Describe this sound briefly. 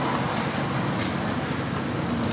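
Steady outdoor background noise.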